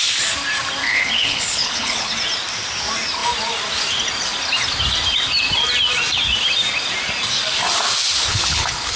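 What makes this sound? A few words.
bird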